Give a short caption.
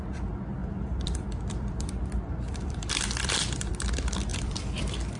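Handmade paper squishy in a clear plastic bag being squeezed and handled: irregular crinkling and crackling of plastic and paper, in bursts with short pauses between squeezes.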